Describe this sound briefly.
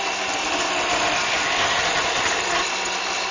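Porta-Band band saw running and cutting through a short piece of 1/2-inch PVC pipe with a steady motor hum and blade rasp.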